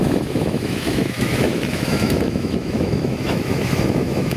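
Wind buffeting the microphone in a shifting low rumble, with a car engine idling faintly underneath.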